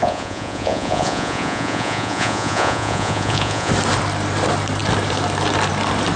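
Plastic fish-shipping bags and box liner being handled: soft rustling and crinkling with a few short light clicks, the sharpest about three seconds in, over a steady low hum.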